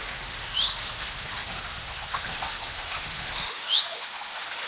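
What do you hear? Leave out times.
Several birds chirping and calling again and again, with quick high trills and short rising notes, over a steady background hiss.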